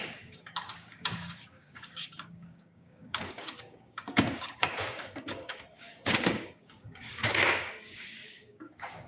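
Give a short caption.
Irregular plastic clicks, knocks and scrapes from the inside of an HP Laser Tank 2606sdw laser printer as its drum unit's latch and side gear are pressed and the unit is worked free by hand.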